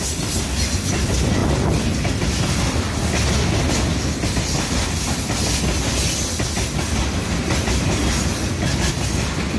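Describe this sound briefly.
Freight train of rail tank cars rolling past close by: a steady rumble of wheels on rails with clickety-clack over the rail joints.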